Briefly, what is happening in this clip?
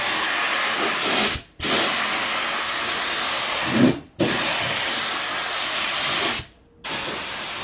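Gravity-feed compressed-air spray gun hissing in repeated trigger pulls as it sprays a first coat of carpet dye, each burst cutting off sharply.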